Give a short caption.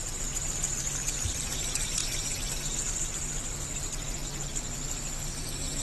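Brass two-lobed fidget spinner whirring on its bearing as it spins between the fingers: a faint, high whir that swells and fades several times.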